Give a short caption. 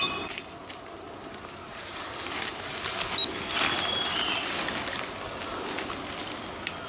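Bamboo stems and leaves rustling, cracking and snapping as young bamboo shoots are pulled and broken off by hand.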